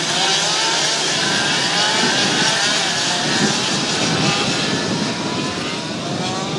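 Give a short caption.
A field of racing go-kart engines revving hard, many at once, their pitch rising and falling as the karts accelerate, brake and pass.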